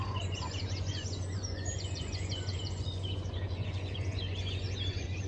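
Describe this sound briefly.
Many wild birds chirping and singing at once, with repeated fast high trills, over a steady low hum.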